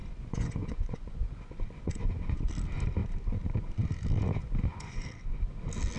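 Via ferrata carabiners clicking and clinking at irregular moments, with gloved hands gripping and sliding along the steel safety cable. A heavy, uneven rumble of wind and handling noise on the body-worn camera's microphone runs underneath.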